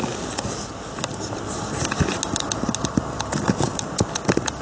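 Light, irregular clicks and taps, several a second, starting about two seconds in: small handling noises.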